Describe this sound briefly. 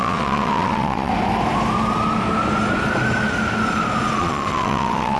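Busy city street traffic with a heavy engine running.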